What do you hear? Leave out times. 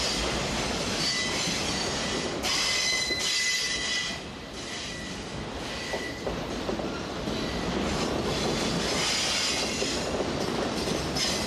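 Autorack freight cars of a Union Pacific train rolling past close by: a loud, steady rumble of steel wheels on rail, with high wheel squeal coming and going.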